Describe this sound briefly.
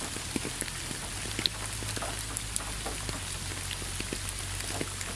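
Waterfall splashing steadily: an even hiss of falling water dotted with many separate drips and splashes.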